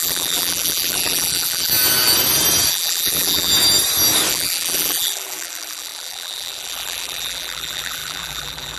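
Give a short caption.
Bosch handheld marble-cutter-type circular saw running.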